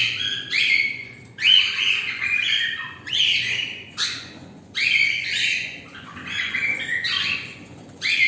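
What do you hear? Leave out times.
Several cockatiels calling and chirping together in loud, overlapping bursts with only brief pauses.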